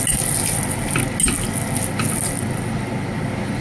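Noodles in sauce being stirred in a stainless steel pot: soft wet squelching with a few light clicks of the utensil against the pot, the loudest about one and a half seconds in, over the steady hum of a kitchen fan.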